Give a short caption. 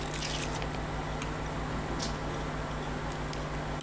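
Steady low electrical hum with a few small, faint clicks of steel tweezers touching the metal parts of an automatic watch movement.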